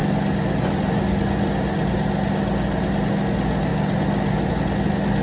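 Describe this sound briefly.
Steady low machine hum with a constant drone, unchanging throughout.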